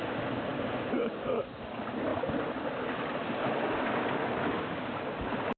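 Steady rushing noise of surf and water, with two short louder sounds about one and one and a half seconds in; it cuts off abruptly about five and a half seconds in.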